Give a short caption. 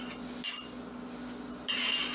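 Metal utensil clinking and scraping against a bowl and pan.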